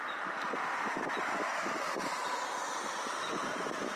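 A car passing on a nearby road, its noise swelling and fading through the middle, with short gusts of wind buffeting the microphone.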